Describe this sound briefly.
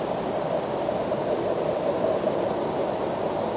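Crickets trilling in one steady high tone over a constant low rumble.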